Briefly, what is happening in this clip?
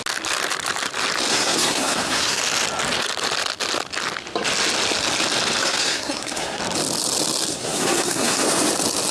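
Dry instant noodle blocks (Maggi and Yippee) being crushed into crumbs by hand: dry crackling crunches in irregular bursts.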